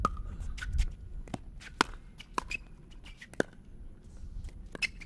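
Pickleball rally: paddles striking the hollow plastic ball, a string of sharp pops at uneven intervals, several in quick succession early on and a few more spread out later.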